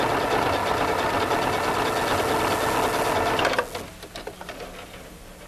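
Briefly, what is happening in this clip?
Singer 7466 computerized sewing machine stitching a seam in its reinforcing (triple straight) stitch, its motor and needle running steadily.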